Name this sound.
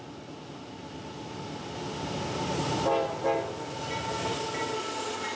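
freight train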